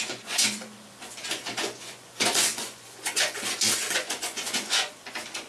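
Cooler Master modular power supply being slid and wiggled into the bottom of a PC case: irregular knocks, clicks and scrapes of the unit against the case, a few about half a second in and a quick cluster in the middle seconds, as it is worked into its brackets.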